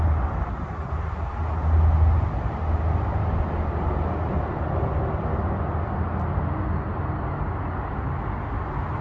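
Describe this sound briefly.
Steady outdoor background rumble and hiss of an open-air field recording.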